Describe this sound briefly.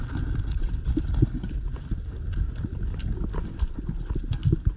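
Underwater sound picked up by a diver's camera.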